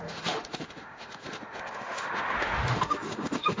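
Split firewood knocking and clattering as it is handled: a quick, irregular run of sharp wooden knocks, with a hiss swelling up around the middle.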